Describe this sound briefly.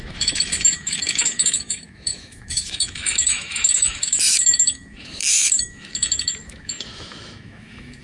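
Small bell on a fishing rod jingling in irregular bursts as a catfish takes the sucker-minnow bait and tugs the line.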